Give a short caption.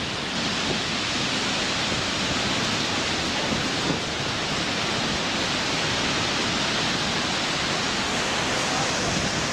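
Yellowstone River waterfall in heavy flow: a loud, steady rush of water pouring over the brink and crashing into the spray below.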